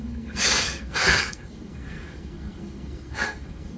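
A man's breath, heard close to the phone microphone: two short, sharp breathy exhales about a second in, and a shorter one near the end, like quiet breathy chuckles.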